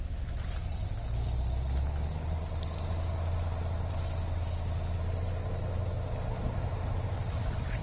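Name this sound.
car exhaust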